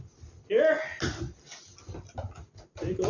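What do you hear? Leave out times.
A cardboard shipping box being opened by hand: small scratches and clicks as the packing tape is slit.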